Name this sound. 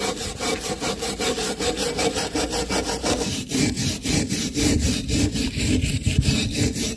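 wire brush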